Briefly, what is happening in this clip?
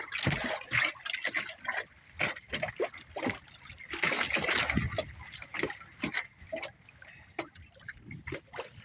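Water lapping and sloshing against the hull of a small outrigger boat in uneven bursts, with a few sharp knocks against the boat.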